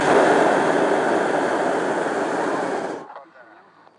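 Hot-air balloon's propane burner firing in one loud blast of about three seconds, starting abruptly and cutting off sharply.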